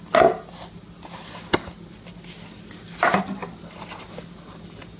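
Hands handling a cardboard trading-card box and the cards inside it: a sharp knock-and-scrape about half a second in, a small click, and another scrape about three seconds in, with light rustling between.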